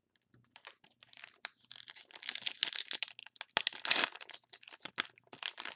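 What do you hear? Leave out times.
Foil trading-card pack wrapper being torn open and crinkled by hand.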